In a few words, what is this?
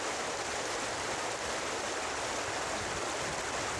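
rushing noise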